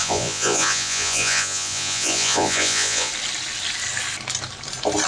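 Paneer cubes frying in mustard oil in a metal kadai, a steady sizzle. A metal spatula scrapes and taps against the pan several times in the first three seconds or so, then more softly near the end.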